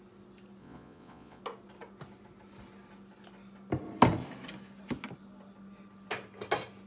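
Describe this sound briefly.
Clinks and knocks of a knife, wooden cutting board and metal spoon against a stainless steel pot as carrots are scraped in and the stew is stirred.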